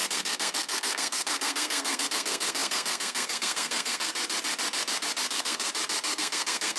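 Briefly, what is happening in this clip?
Spirit box (radio sweeping rapidly through stations) played through a portable Bluetooth speaker.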